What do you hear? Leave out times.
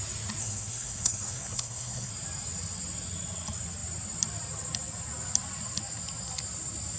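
Insects singing in one steady high-pitched tone, over a low rumble.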